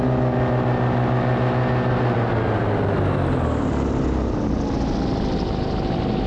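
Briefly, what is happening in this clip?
Paramotor engine and propeller running at a steady throttle.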